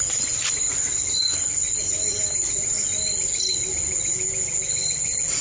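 Crickets chirring at night: a steady, continuous high-pitched trill with shorter repeated chirps over it, and a few faint clicks.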